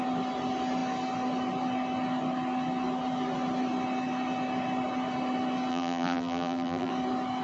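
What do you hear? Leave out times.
Steady hum holding a low tone and a higher tone over a hiss of room noise.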